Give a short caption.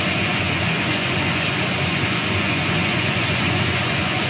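Chicken pieces and spice paste sizzling steadily in a wok, stirred with a wooden spatula.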